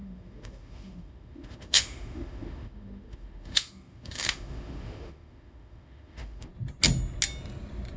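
Hand tools being handled while crimping spade terminals onto wire ends: a crimping tool and small metal terminals clicking and clacking on a tabletop, about six sharp clicks at uneven intervals over soft handling rustle.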